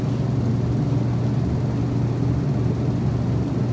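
Steady low hum with a faint even hiss: the background noise of the room, with no other sound.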